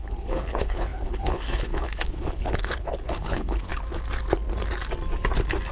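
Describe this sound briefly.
Close-up crunching and chewing of crisp fried potato smiley-face cakes.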